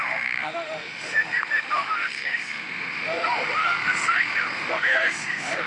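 A field of racing quads at the start line, many engines running at once with riders blipping their throttles in short rising-and-falling revs, with voices over them.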